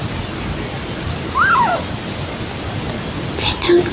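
A young kitten gives one short, faint mew that rises and then falls in pitch, about one and a half seconds in. A few soft scratchy clicks follow near the end.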